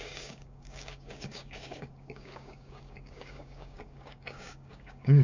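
Close-miked eating: a crunchy bite into a hand-held wrap, then chewing with small wet clicks and crackles. A short hum near the end is the loudest moment.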